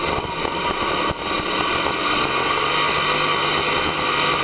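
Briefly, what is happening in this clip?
Dirt-track race car's engine at racing speed, heard from inside the cockpit, loud and continuous.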